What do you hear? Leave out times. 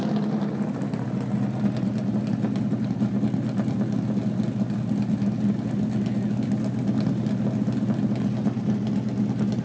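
Plymouth Superbird race car's V8 idling steadily.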